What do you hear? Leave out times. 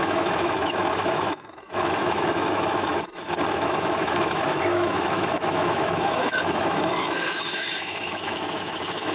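Metal lathe running while a twist drill is fed into a spinning brass workpiece in a four-jaw chuck: a steady machine hum with high squeals from the cut now and then.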